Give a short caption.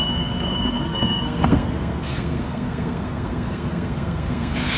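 Sydney Trains Waratah double-deck electric train.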